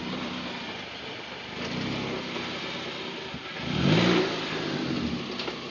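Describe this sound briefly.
Car rolling slowly forward and back with its engine running, and a creaking from the right front wheel that sounds like a rocking chair. It comes in repeated swells, with a few sharp clicks between.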